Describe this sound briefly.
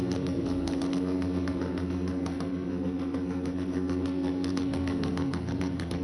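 Motorcycle engine revved up and held at steady high revs.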